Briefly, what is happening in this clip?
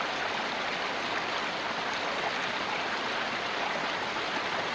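Small forest stream splashing down a little cascade over rocks: a faint, steady, even rush of running water.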